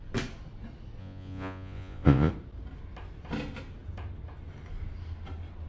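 Ceramic tile pieces of an assembled, taped planter knocking and clunking as it is handled and turned over on a table: about five short knocks, the heaviest about two seconds in.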